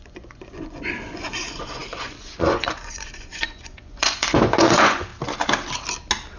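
Steel transmission parts clinking and clanking as a T5 5-speed mainshaft and its gears are handled on a steel workbench. There is a single knock about two and a half seconds in, a louder cluster of clanks about four and a half seconds in, and another click near the end.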